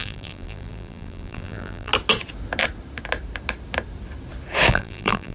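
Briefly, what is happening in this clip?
Needle and thread passing through thin card during hand-stitching: faint scattered ticks and small scratches.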